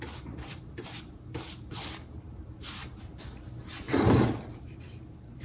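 A series of faint, short strokes of a paintbrush laying spar urethane onto wooden boards, with one louder soft rustle about three and a half seconds in.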